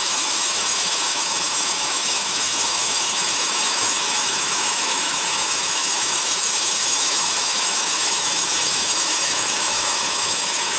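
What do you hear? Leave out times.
Band sawmill blade sawing lengthwise through a coconut log, a loud steady hiss.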